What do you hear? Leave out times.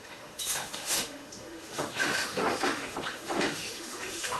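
Water running at a kitchen sink while dishes and utensils are handled.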